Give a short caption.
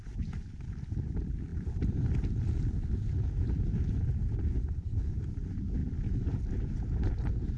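Wind buffeting a GoPro HERO5's microphone during a fast downhill ski run: a loud, steady rumble and rush.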